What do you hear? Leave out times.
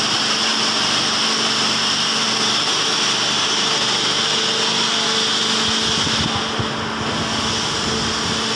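Steady machine noise.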